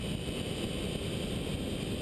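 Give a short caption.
Triumph Tiger 1050's 1050 cc inline-triple engine running at a steady cruise, under an even rush of wind noise. The engine note holds almost constant pitch, drifting only slightly.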